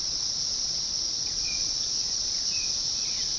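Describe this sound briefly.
Steady, high-pitched drone of insects in summer woodland, with birds calling over it.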